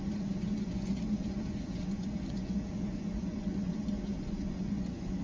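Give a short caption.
Steady low drone inside the cabin of a Boeing 757-200 taxiing, from its jet engines at taxi power and the wheels rolling on the taxiway, with a constant low hum running through it.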